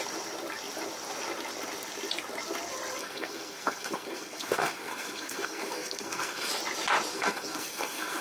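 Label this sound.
pots and utensils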